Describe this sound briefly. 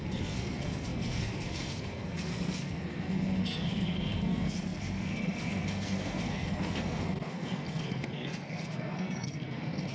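Steady road traffic noise.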